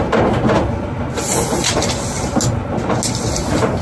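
Galvanized sheet-metal ductwork being worked by hand: a handful of irregular sharp taps and clanks of tools on the metal, with a short scrape about a second in.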